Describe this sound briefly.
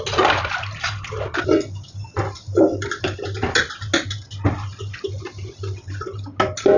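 Stainless steel vessels being washed by hand in a steel kitchen sink: scattered clinks and knocks of steel pots against each other and the sink, with splashes of water.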